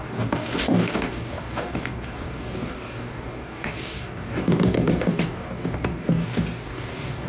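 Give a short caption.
Handling noise on a desk: rustling of a fabric laptop bag and light taps of cardboard boxes.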